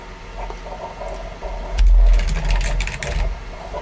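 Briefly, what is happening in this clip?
Typing on a computer keyboard.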